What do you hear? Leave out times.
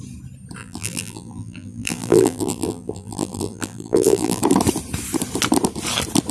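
Handling noise from a Glock 26 pistol turned over in the hands. Sharp clicks of its parts come several times, with scraping and rustling of hands on the frame and magazine between them.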